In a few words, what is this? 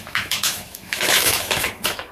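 snack wrapper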